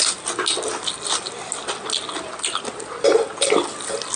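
Chewing and wet mouth smacks of people eating rice and mutton curry with their hands, close to the microphone, with fingers squishing the rice: a string of short, irregular clicks.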